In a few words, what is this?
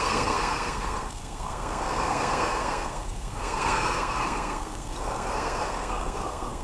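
breathing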